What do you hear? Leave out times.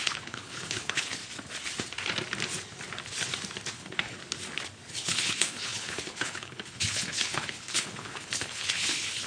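Plastic sheet crinkling and rustling in irregular bursts as it is lifted and folded over powdered Bengal-fire composition, to work the glue-like binder into the powder without it sticking to the gloves.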